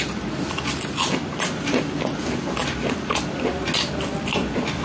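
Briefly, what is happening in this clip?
Chewing of crisp fried samosa, with many small crunches scattered throughout.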